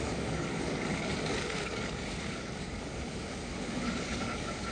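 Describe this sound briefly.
Istobal M12+ rollover car wash in its fresh-water brush wash: CarLite wash brushes spinning against the car under water, over the steady hum of the gantry motors.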